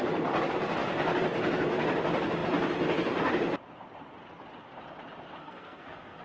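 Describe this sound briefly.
Passenger coaches of a steam-hauled train rolling past close by, with the clickety-clack of wheels over rail joints.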